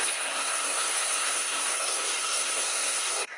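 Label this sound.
wood lathe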